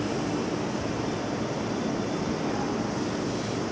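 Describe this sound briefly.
Seibu 301 series electric train pulling slowly out of the station, a steady noise of its wheels and traction motors heard from above, with no sudden sounds.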